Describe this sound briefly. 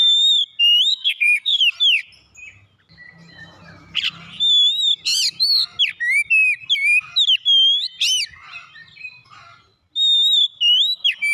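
Oriental magpie-robin singing loud, varied whistled phrases of quick rising and falling notes.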